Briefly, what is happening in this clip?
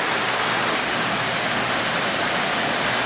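Three-rail O-gauge model freight train of covered hopper cars rolling past on metal track, a steady rushing clatter of wheels on the rails with a low hum underneath.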